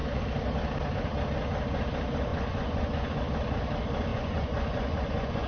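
Semi truck's diesel engine idling steadily, heard up close at the exhaust outlet.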